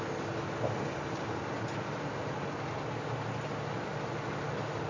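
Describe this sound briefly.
Mack CH600 truck at highway speed: the diesel engine's steady drone mixed with tyre and road noise.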